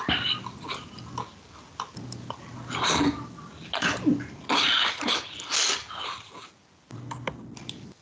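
Computer keyboard keys clicking as a password is typed, among several louder short noises close to a microphone.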